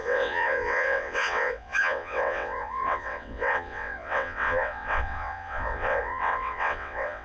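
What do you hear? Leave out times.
A team of sled dogs barking and yelping, many at once.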